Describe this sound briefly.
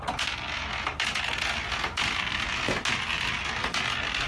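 Coin-operated spiral gumball machine: two loud metallic clunks as the quarter mechanism is turned.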